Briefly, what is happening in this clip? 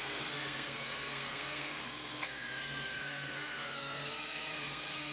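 Two 12,000 RPM air-powered die grinders whining together as their 3-inch Roloc discs sand composite inside vacuum shrouds, over the steady rush of the Ruwac NA35 explosion-proof vacuum drawing dust through the hoses.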